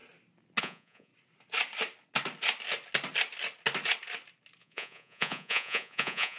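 Nerf Recon MK II blaster being primed and fired over and over: a quick run of sharp plastic clacks and pops from its pull-back priming bolt and dart shots. It starts about half a second in and goes on in short clusters.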